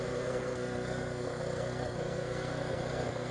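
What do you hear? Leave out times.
Briggs & Stratton single-cylinder engine on a Viking rotary mulching lawnmower running steadily while the mower is pushed across the lawn, its blade cutting grass.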